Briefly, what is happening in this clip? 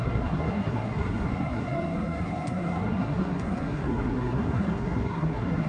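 A train crossing a steel truss railway bridge close by, with a low rumble under a steady whine of several tones.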